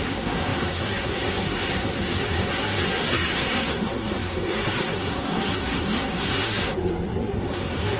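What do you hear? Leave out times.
Airbrush spraying in a steady hiss over a steady low machine hum.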